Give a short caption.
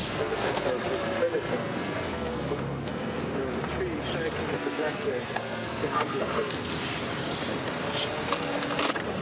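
Safari vehicle's engine running as it drives along, its pitch wavering with the load.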